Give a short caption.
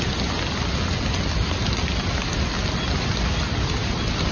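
Steady rain falling on leaf litter, an even hiss broken by a few sharper drop hits.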